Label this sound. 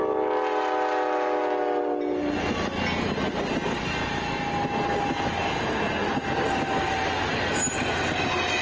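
train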